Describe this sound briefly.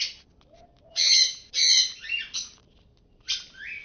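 Small pet parrots, lovebirds and a cockatiel, chirping and squawking: quick runs of shrill calls in bursts, with short lulls between them.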